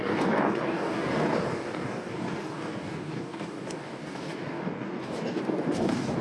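Wind rushing over the microphone and small hard tyres rolling on asphalt as an engineless Speed Down gravity racer coasts and slows, with scattered knocks and rattles from the car.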